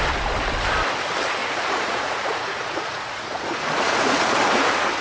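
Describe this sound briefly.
Sea water washing against a rocky shore.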